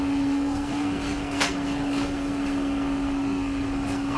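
A steady hum on a single pure tone, with a faint click about one and a half seconds in and another soft one near the end.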